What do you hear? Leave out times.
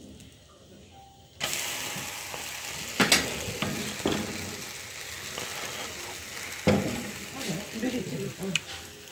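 Thin pancake (blin) batter frying in a frying pan, with faint scraping clicks of a spatula working under its edge.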